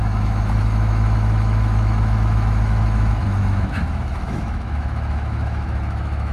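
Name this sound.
crane engine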